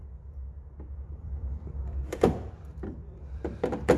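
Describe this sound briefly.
Sharp clicks and knocks of needle-nose pliers prying plastic wiring-harness push clips out of holes in a truck bumper.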